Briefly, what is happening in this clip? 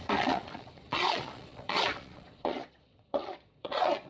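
Spatula scraping around the inside of a wok in repeated strokes, about eight of them, while stirring thick peanut sauce.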